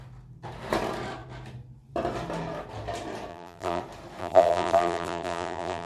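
Hard plastic water bottles being handled and set against one another on a concrete floor, with clear plastic wrapping crinkling. There are three stretches of rustling, with a few sharp knocks among them.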